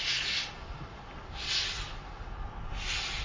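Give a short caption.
LMS Stanier Mogul 2-6-0 steam locomotive moving off slowly with its cylinder drain cocks open.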